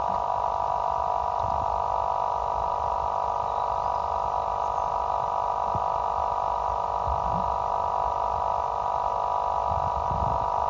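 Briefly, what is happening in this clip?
A steady droning hum of several tones, with low knocks and rustles of handling close to the microphone.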